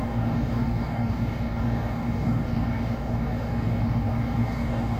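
Steady low mechanical hum with an even hiss, holding constant throughout.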